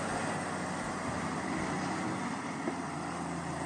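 Diesel engine of a heavy dump truck loaded with sand, running steadily as the truck drives through loose sand.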